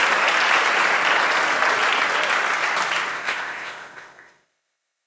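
Audience applauding, the clapping fading out near the end into complete silence.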